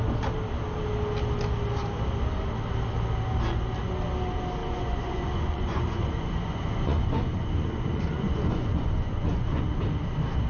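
Enshu Railway 2000-series electric train running, heard from inside the front car: a steady low rumble with the electric motors' whine slowly falling in pitch, and scattered sharp clacks of the wheels over rail joints.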